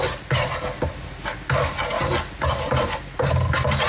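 Black spatula stirring and scraping a thick, bubbling dark caramel sauce with garlic around a nonstick wok, a stroke roughly every half second to second, with some sizzling between the strokes.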